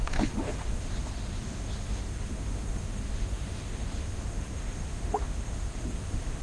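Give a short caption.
Steady wind rumble on the microphone at the water's edge.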